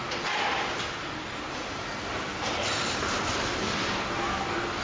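Car assembly-line factory noise: a steady mechanical din with two short hisses, about half a second in and near three seconds, and a thin high-pitched whine in the second half.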